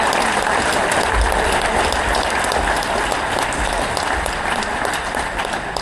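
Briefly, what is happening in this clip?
Large audience applauding.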